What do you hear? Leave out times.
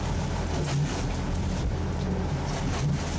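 A fishing boat's engine running steadily, with wind and sea noise over it and a few short knocks.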